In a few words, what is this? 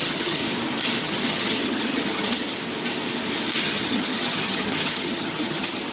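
welding arc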